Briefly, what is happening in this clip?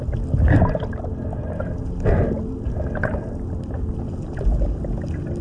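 Muffled underwater noise from a camera in a waterproof housing.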